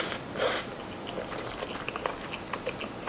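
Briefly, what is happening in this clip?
Close-miked mouth sounds of chewing a mouthful of green-lipped mussel and rice, wet smacks and clicks.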